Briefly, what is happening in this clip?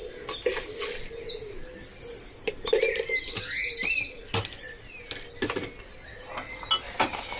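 Dawn chorus: many songbirds singing at once.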